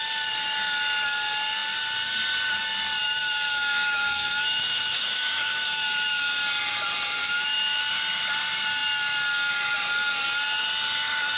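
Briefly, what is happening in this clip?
FABMAX pipe cutting and beveling machine running continuously, its rotating head's tool bits machining a bevel into a steel pipe end. A steady motor whine with slight wavers in pitch sits over a bright hiss of metal cutting.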